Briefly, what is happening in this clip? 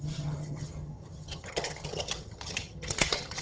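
Small plastic candy wrappers crinkling and tearing as they are handled and opened, in several short bursts.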